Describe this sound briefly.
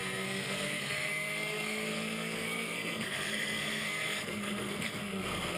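Ginetta GT5 race car's engine heard from inside the cockpit.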